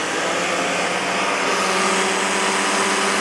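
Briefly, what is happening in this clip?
Lux Intelligence canister vacuum cleaner running steadily, its hum shifting a few times.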